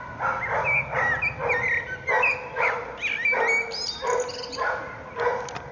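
A dog barking, roughly two barks a second, with bird chirps above the barks; it starts abruptly and cuts off suddenly about five and a half seconds in.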